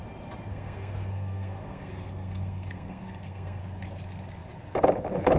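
Steady low mechanical hum. About four and a half seconds in, loud irregular clattering and rustling starts as things are moved about in a metal dumpster.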